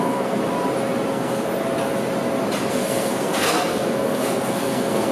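Doosan forklift running amid a steady industrial machinery hum, with a faint constant whine. A short hiss comes about three and a half seconds in.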